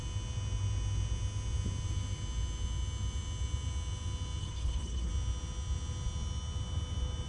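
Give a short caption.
Electric cab-tilt pump motor on a Scania R450 truck running steadily under pressure as the cab tilts forward: a low hum with a steady thin whine over it.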